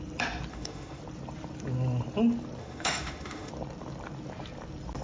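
Pot of stew peas boiling steadily with a bubbling hiss, with two sharp metal clinks against the pot, one about half a second in and another about three seconds in.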